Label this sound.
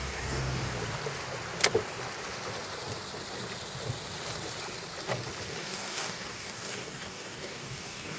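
wind and water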